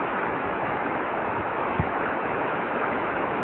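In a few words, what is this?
rushing water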